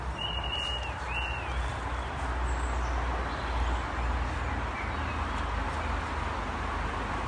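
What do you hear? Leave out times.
Steady low outdoor rumble and hiss, with small birds calling over it.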